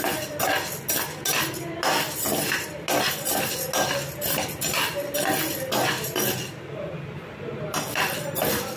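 Flat metal spatula scraping across a nonstick pan, stirring and turning brown rice as it dry-roasts: repeated irregular scrapes with the grains rattling, and a short pause about two-thirds of the way through.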